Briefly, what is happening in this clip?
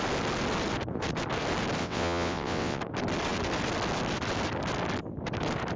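Wind buffeting the microphone: a loud, steady rushing roar that drowns out everything else, dipping briefly a few times.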